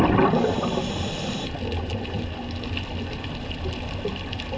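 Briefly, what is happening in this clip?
Scuba diver breathing through a regulator underwater.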